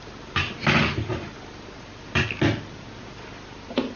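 Handling noise: a few sudden knocks and clatters as objects are picked up and set down, one a little under a second in, two close together about two and a half seconds in, and a small one near the end.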